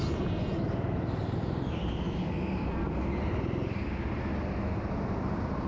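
Go-kart engine running steadily at low revs while the kart sits stopped, an even low hum with noise above it.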